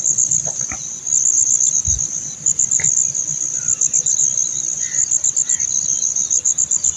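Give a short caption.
Insects chirping in a steady, high-pitched pulsing trill, with a few brief splashes of water.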